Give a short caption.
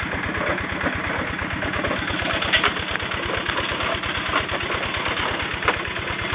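Engine running steadily, driving rotating drum mills that tumble and grind gold ore with rock, with a few sharp knocks scattered through it.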